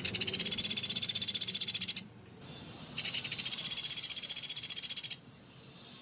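Sunda pygmy woodpecker calling: two rapid trills, each about two seconds long, with a short pause between them.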